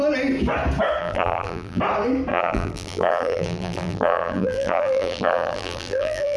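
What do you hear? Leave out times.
Small dogs whining and yipping excitedly in quick, repeated short cries.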